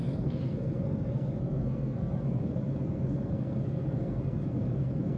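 Steady drone inside a jet airliner's cabin in flight: engine and airflow noise as an even low rumble with a constant hum underneath.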